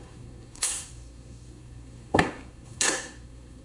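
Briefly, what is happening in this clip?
Hard 3D-printed plastic lens parts clicking and knocking as they are handled and fitted together: a scattered, irregular series of short sharp clacks over a faint low hum.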